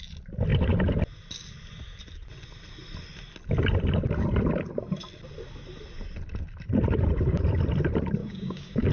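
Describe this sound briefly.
A scuba diver breathing through a regulator underwater.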